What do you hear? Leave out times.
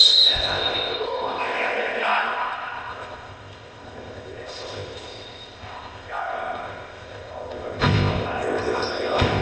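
A basketball being dribbled and bounced on a hardwood court in a large, nearly empty hall, the bounces echoing.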